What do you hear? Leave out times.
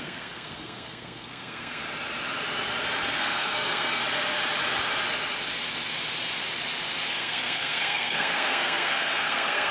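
Durango & Silverton No. 481, a K-36 2-8-2 steam locomotive, hissing steam as it stands on the turntable. The hiss swells and eases.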